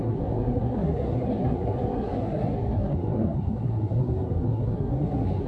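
Breaking surf washing up the beach, under a steady roar of wind buffeting the microphone.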